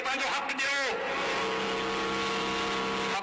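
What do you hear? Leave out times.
A man's voice through a loud public-address system.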